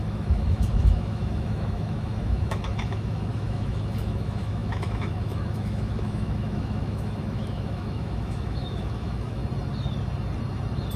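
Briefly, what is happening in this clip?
Steady low hum of outdoor background, with scattered faint clicks of an Amazon parrot's beak working at dried fruit in a cork bowl.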